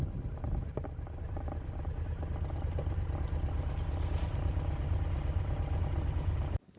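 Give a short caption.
Motorcycle engine running close by, under a heavy low rumble.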